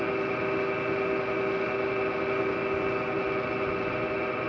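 Vapor blasting cabinet's slurry pump running steadily: a constant mechanical hum with several held tones over a rush of pumped slurry.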